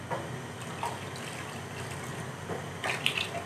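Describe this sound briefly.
A cooking spoon stirring chicken pieces in watery curry in an aluminium pot: liquid sloshing, with a few light scrapes of the spoon against the pot. Water has just gone in to simmer the chicken until tender.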